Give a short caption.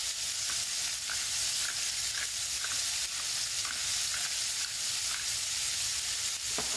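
Bite-sized pork pieces frying in rendered bacon fat in the base of a tagine: a steady sizzle with small scattered crackles as the meat browns.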